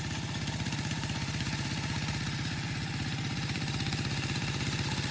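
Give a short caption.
Kuliglig hand tractor's single-cylinder diesel engine running steadily under load as its iron cage wheels drive through a flooded rice paddy.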